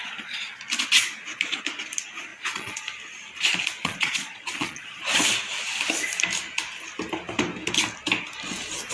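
Cardboard shipping box being handled and opened by hand: irregular rustling, scraping and light knocks of cardboard.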